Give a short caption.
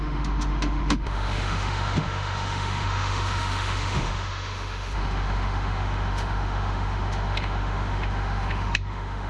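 Ford TW-20 tractor's six-cylinder diesel engine running steadily, its note shifting abruptly a few times.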